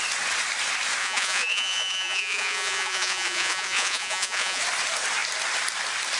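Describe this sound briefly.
Audience applauding, with a few voices calling out over the clapping.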